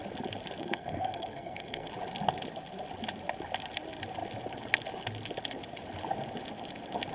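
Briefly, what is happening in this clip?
Underwater ambience.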